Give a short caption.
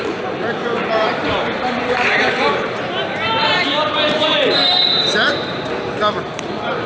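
Indistinct calling and chatter of coaches and spectators in a large school gym, with brief shrill whistle tones.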